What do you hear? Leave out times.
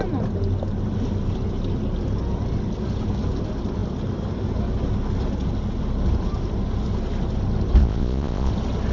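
Steady low rumble of a boat's engine running on calm water.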